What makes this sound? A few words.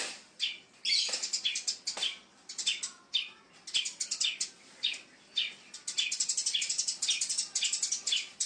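sparrow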